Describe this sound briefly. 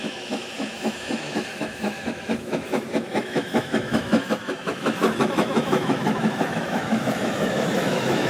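Steam locomotive Palmerston, a George England 0-4-0 saddle tank, working past at close range.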